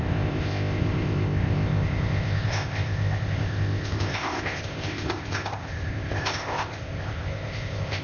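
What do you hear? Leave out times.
Hydraulic excavator's diesel engine running steadily while its demolition shears break up the timber frame of a wooden building, with repeated cracks of wood and clatter of falling boards and debris.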